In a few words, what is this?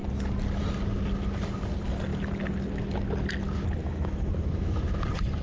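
boat engine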